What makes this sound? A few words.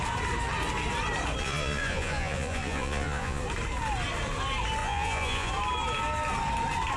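crowd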